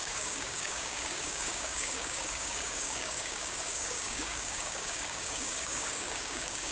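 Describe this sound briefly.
Shallow stream running over rocks: a steady rush of water with a continuous high hiss above it. A few faint clicks from handling food come through here and there.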